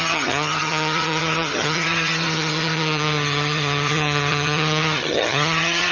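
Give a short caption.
Two-stroke chainsaw running at high revs and cutting wood, its pitch sagging briefly again and again as the chain bites.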